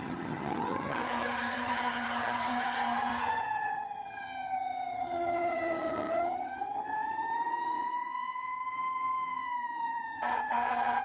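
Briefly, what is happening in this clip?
Fire engine siren wailing in slow cycles: the pitch sweeps up in a quick curve.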